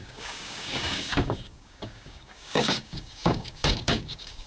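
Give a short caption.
Cut pieces of 9 mm moisture-resistant MDF being handled and shifted: scraping slides, knocks and thuds as the boards are moved and laid against each other.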